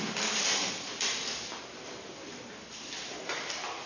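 Paper rustling in several bursts as ballot papers are taken from the box and opened by hand, with a sharp click about a second in. A short dull thump at the very start is the loudest sound.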